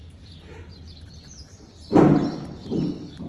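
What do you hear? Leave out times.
Birds chirping faintly in the background.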